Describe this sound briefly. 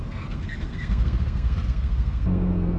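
Idling engine rumble as a Polaris General side-by-side warms up.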